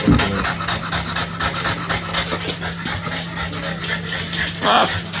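French bulldog panting quickly and steadily, out of breath from jumping up at the parrot. A brief louder call cuts in about four and a half seconds in.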